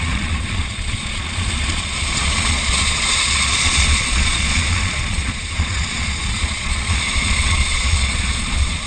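Wind buffeting an outdoor camera microphone in a steady low rumble, with surf washing over jetty rocks.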